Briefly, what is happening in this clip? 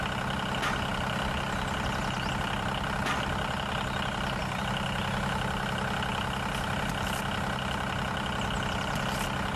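Steady engine-like running from a miniature stationary engine model belt-driving a small grape crusher, with a few sharp clicks standing out over it.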